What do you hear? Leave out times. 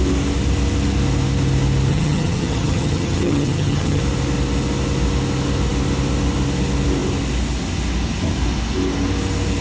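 NV5000 vertical machining center drilling and slotting bent metal parts under coolant: the spindle hums and the coolant hisses steadily.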